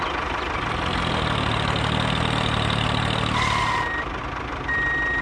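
Diesel tractor engine idling steadily, with a couple of short high beeps about three and a half seconds in and again near the end.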